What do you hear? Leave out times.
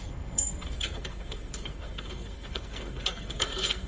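Light, irregular clicks and taps of hands handling the plastic-framed stator of an LG front-loading washing machine's direct-drive motor as it is worked loose from the drum housing.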